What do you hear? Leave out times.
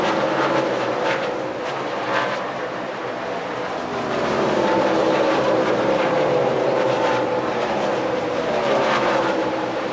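NASCAR Sprint Cup stock cars' V8 engines running at race speed. Cars go by again and again, each pass with a falling pitch, over a steady engine noise.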